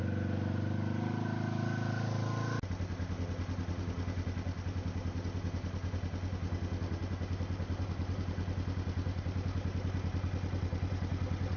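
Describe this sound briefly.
Polaris RZR 900 UTV's twin-cylinder engine running at a steady drone.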